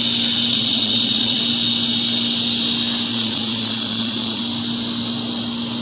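Insects trilling steadily in a high pitch, fading out about six seconds in, over a steady low electrical-sounding hum.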